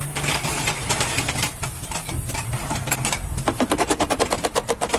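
Gas torch flame hissing against the steel of a rocker panel's plug welds. About three and a half seconds in, a wire brush starts scrubbing the hot weld in rapid strokes, about ten a second, which are the loudest sound.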